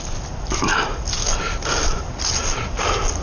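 A person breathing hard in uneven puffs while walking, footsteps crunching on a trail of dry fallen leaves.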